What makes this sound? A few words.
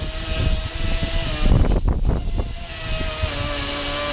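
truck lift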